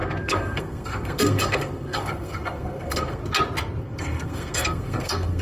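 A steel spanner clinking and scraping on the nuts and bolts of a diesel generator's radiator mounting: scattered, irregular metallic clicks and taps.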